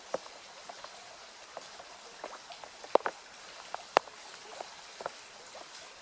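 Footsteps of trail runners passing on the path: irregular light footfalls, the two loudest about two and a half and three and a half seconds in.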